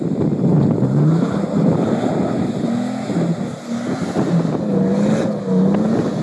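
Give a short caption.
Toyota Tacoma pickup engine revving up and down repeatedly as the truck spins donuts on snow, its pitch rising and falling over a steady rush of noise.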